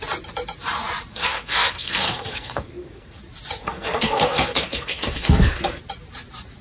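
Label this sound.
paintbrush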